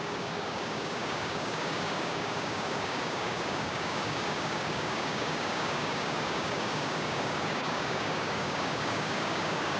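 Water rushing through Glen Canyon Dam's left spillway gates, opened for a test flow of 20,000 cubic feet per second: a loud, steady rushing noise.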